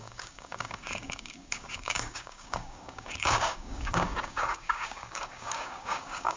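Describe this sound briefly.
Scissors snipping through layers of duct tape, with the tape tearing and crinkling as fingers peel it back. Irregular snips and rips come one after another with short pauses between.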